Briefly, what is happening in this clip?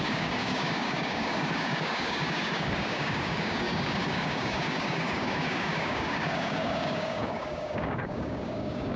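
A passing Rajdhani Express train on the next track.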